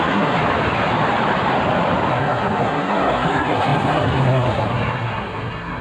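Road and wind noise from a moving car, steady and then easing off about five seconds in.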